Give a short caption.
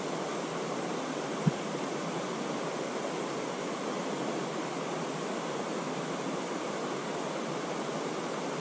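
Steady rush of a shallow mountain stream flowing over rocky riffles.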